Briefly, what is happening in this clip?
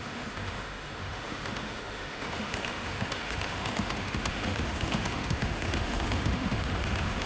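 HO scale model trains, an E5 series Shinkansen and a container freight train, running past on KATO Unitrack.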